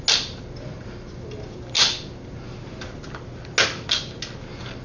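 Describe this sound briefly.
Plastic upper-rack adjustment assembly of an Electrolux dishwasher clicking and snapping against the wire dish rack as it is hooked on and pressed into place: a string of sharp, separate clicks with smaller ticks between.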